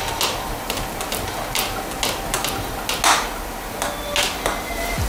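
A wooden stirrer tapping faintly against the glass carafe of a French press as hot water and coffee grounds are stirred: a few light, irregularly spaced clicks, the clearest about halfway through.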